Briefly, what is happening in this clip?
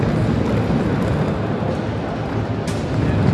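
Steady, reverberant ambience of a large hall.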